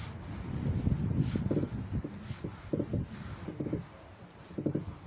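A palm rubbing and pressing a freshly spray-glued vinyl sheet flat against a stone slab, in irregular scuffing strokes. Wind buffets the microphone underneath.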